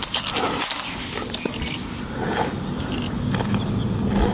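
Cattle grazing close by, tearing and cropping grass in scattered crisp crunches a second or so apart.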